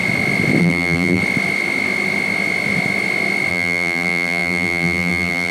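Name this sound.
alarm buzzer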